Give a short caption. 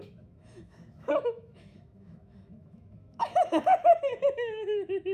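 A person laughing in bursts.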